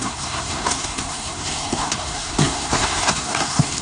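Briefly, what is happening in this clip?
Tap water running into a stainless steel sink while cut eel pieces are rinsed and rubbed by hand.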